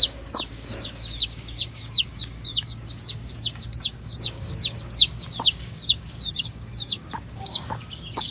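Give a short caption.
Baby chicks peeping.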